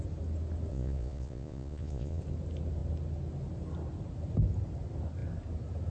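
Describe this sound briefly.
A caulk-coated brick is lowered into a clear plastic tub of water.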